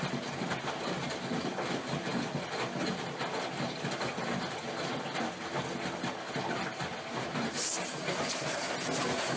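AEG Öko-Lavamat 84720 front-loading washing machine running a wash, its drum tumbling the laundry through water with a steady churning and many small knocks. A short hiss comes about eight seconds in, and the sound cuts off about a second before the end.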